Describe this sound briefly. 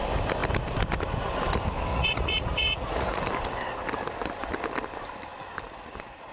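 K-Lion Santa 200 quad bike engine running under way at a steady pitch.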